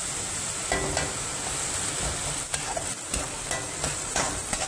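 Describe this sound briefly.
Chopped tomatoes and onions sizzling in oil in a metal kadai as they sauté, while a metal spatula scrapes and taps against the pan with each stirring stroke. The steady frying hiss is broken by irregular scraping clicks.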